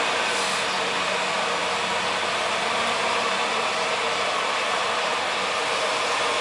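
A 2000 Chevrolet S10's 4.3-litre V6 idling steadily.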